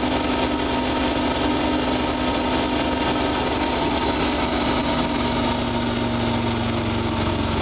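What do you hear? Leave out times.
Siemens Siwamat iQ washing machine in its spin, the drum turning at high speed with a steady motor whine.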